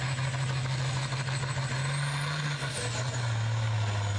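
International Harvester pulling tractor's turbocharged diesel engine running hard under load against the sled, with a high turbo whistle over it. About three seconds in, the engine note and the whistle both start falling in pitch as it throttles back at the end of the pull.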